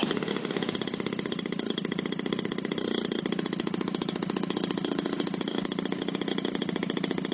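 EME35 single-cylinder two-stroke petrol model aircraft engine firing up abruptly off its electric autostart starter and then running steadily at low speed with an even, rapid beat, driving the propeller.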